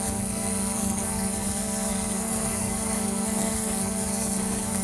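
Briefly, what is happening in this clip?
Hubsan H109S drone's motors and propellers whining steadily in flight, heard from the drone's onboard camera.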